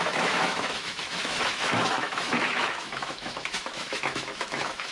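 Bagged ice cubes poured into a plastic cooler, a dense clattering rattle of cubes that thins to scattered clicks toward the end.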